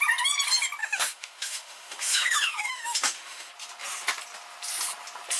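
Latex balloon being blown up by mouth, its stretched rubber giving short wavering squeaks, with a few sharp clicks from handling, the two strongest about a second and two and a half seconds in.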